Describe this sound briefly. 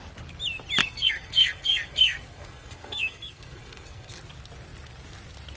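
A bird calling outdoors.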